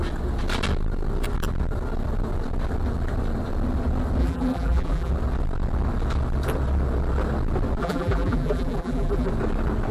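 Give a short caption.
Cab noise of a trolleybus on the move.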